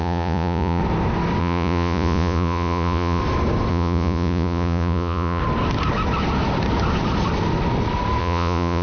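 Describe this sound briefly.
Go-kart engine running under load, its note dipping as the kart slows into corners and climbing again as it accelerates out, several times over. Brief tyre squeal in a few of the corners.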